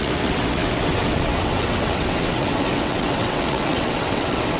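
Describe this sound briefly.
Steady rush of water from a small artificial waterfall spilling over rocks into a pool.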